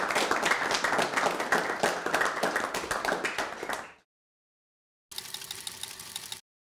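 A small audience applauding, many hands clapping, fading out about four seconds in. A short, faint sound with a steady tone follows near the end.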